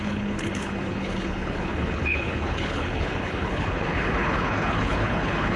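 Steady outdoor road and traffic noise with a low engine hum that fades out about one and a half seconds in, a short high beep a little before halfway, and an engine beginning to rev up near the end.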